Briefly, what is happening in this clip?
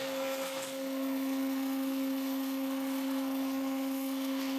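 Wool-handling machinery running steadily: a mechanical drone with a low hum and a higher tone over a rattling hiss.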